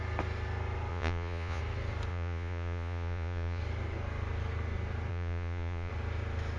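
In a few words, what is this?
background hum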